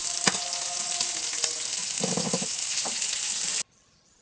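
Tuna pieces sizzling as they fry in oil in a black wok, with a metal spatula clicking and scraping against the pan as they are turned. The sizzle starts suddenly and cuts off suddenly.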